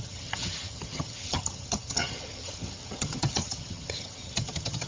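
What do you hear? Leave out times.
Typing on a computer keyboard: irregular keystroke clicks in uneven runs, a few louder than the rest.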